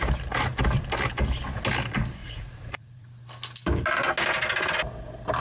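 Small metal hardware and hand tools clicking and clinking: screws driven with a screwdriver and wrench, then small metal parts such as bearings and nuts rattled in the hand, during longboard assembly. Rapid clicks for about two seconds, a pause of about a second, then another run of clinks.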